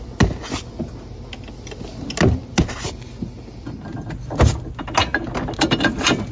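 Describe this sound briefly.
Irregular metallic clicks and knocks of a quad's passenger backrest bracket being slid and fitted onto its square-tube mount on the rear frame.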